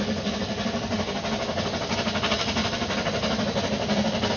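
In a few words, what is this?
steam train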